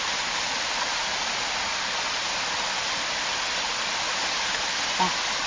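Pancake batter sizzling in a titanium non-stick frying pan over a wood-burning camp stove, a steady even hiss. A brief louder sound about four and a half seconds in.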